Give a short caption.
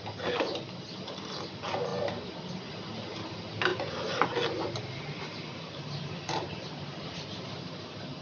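Steel ladle clinking and knocking against an aluminium saucepan as milk and vermicelli are stirred.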